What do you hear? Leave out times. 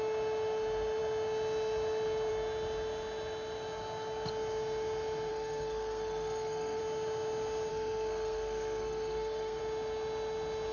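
Electric air pump running steadily with a steady whine while inflating an inflatable boat.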